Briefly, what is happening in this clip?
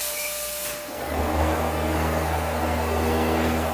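Concrete block-making machinery running with a loud low vibrating hum.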